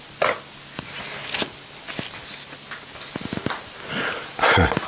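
Light knocks and clicks of a Kibler Woodsrunner rifle's steel barrel being laid and pressed into the barrel channel of its maple stock: a few scattered taps, a quick run of small clicks a little past halfway, and a louder knock near the end.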